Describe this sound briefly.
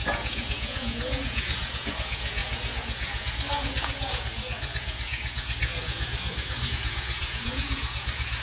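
Sliced onions frying in hot oil in a steel karahi, a steady sizzle.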